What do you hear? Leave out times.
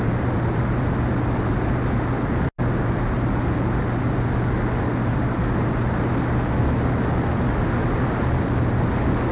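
Cessna Skylane's engine and propeller giving a steady drone in cruise flight, with wind rushing over the externally mounted microphone.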